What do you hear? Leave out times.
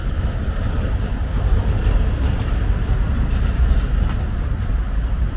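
Wind buffeting the microphone: a low, gusty rumble with a steady hiss above it.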